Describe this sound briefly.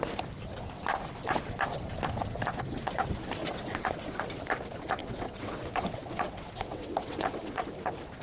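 Chef's knife slicing a green bell pepper into strips on a cutting board.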